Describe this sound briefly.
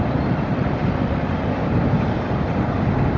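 Inland motor cargo ship's diesel engine running steadily as the vessel passes at close range, mixed with wind rumble on the microphone.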